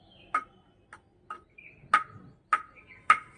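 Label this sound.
table tennis ball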